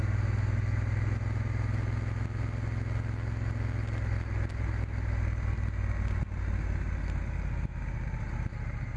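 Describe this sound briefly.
Motorcycle engine running steadily at low road speed, with rushing wind and road noise.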